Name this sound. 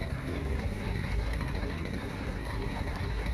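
diesel engine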